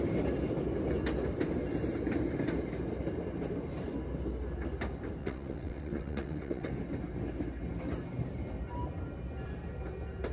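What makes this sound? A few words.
train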